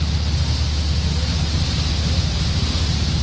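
River cruise boat under way: its engine drones steadily beneath the constant rush of the churning wake.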